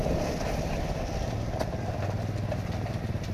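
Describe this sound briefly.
Pit bike engine running steadily while being ridden.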